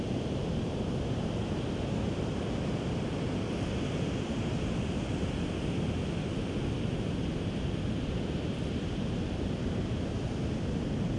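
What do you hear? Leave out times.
Ocean surf washing onto the beach, a steady noise with gentle swells, mixed with wind buffeting the microphone.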